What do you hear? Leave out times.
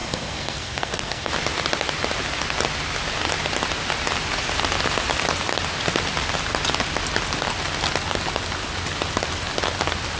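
Rain falling steadily.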